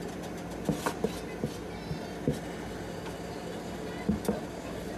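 A spatula scraping and tapping against a bowl as shredded chicken is scraped into a glass mixing bowl: soft, scattered clicks and knocks, about nine over a few seconds.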